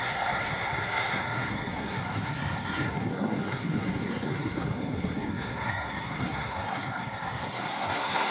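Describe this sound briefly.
Traxxas TRX-4 RC crawler's brushed 550 motor and geared drivetrain running with a steady whine.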